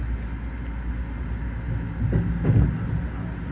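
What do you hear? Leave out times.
Keio Line electric train running on the track, heard from inside the driver's cab: a steady low rumble of wheels on rail and running gear.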